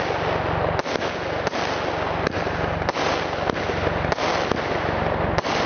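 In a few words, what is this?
firework battery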